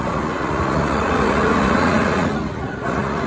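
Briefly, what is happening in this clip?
Engine of a large Caterpillar forklift running steadily as the truck drives and turns.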